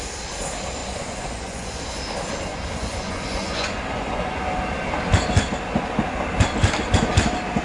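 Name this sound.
train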